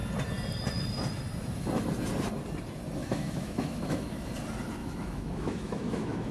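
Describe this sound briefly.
Freight cars rolling past while being shoved, the lead car a CSX open hopper: steel wheels rumbling on the rails and clacking over joints, with a few brief high wheel squeals. The rumble grows louder as the cars come close.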